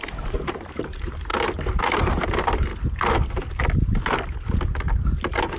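Wet cast net being hauled up out of the water by hand, with water splashing and pouring off the mesh in several separate gushes. Wind rumbles on the microphone underneath.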